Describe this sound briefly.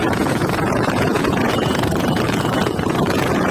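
Wind buffeting the microphone on a moving motorcycle, a steady loud rushing, over the drone of the new TVS Radeon's single-cylinder engine running at road speed.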